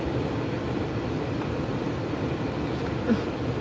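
Steady low hum in a car's cabin while it sits with its systems running, with one short voiced sound about three seconds in.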